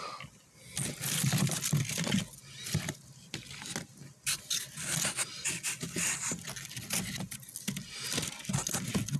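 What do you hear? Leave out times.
Bark slabs and dry leaf litter handled in a plastic tub: irregular scraping, rustling and the knock of wood pieces against each other and the tub walls.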